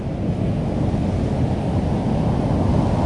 大鳥, 大武鄉南迴公路 Dawu Township - on the beach
on the beach, Sound of the waves, Wind
Zoom H2N MS+ XY
Dawu Township, Taitung County, Taiwan, 23 March 2018